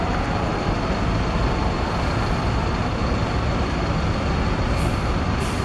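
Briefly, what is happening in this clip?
Diesel bus engines running and manoeuvring.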